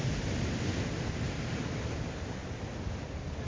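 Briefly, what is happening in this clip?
Wind blowing across the microphone over a steady rush of surf.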